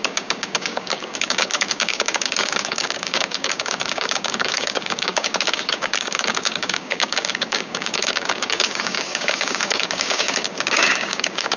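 Rapid typing on a Topre-switch keyboard: a faint, dense, uneven stream of soft keystrokes, several a second.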